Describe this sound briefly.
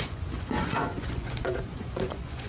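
Firewood sticks knocking and clattering against each other as they are pulled from a pile and set down on a concrete floor.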